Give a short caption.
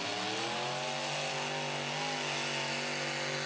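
Mini modified pulling tractors' engines running at high revs while dragging a weight-transfer sled, one tractor after the other. The first engine's pitch wavers up and down.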